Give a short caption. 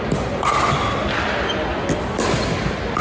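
Pickleball paddles striking a hard plastic ball during a rally: sharp pops with a short ring.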